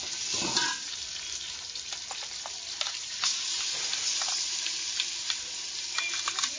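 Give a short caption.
Sliced onions and mint leaves sizzling in hot oil in an aluminium pot, with a metal slotted ladle scraping and clinking against a steel cup and the pot rim as a ground masala paste is spooned in.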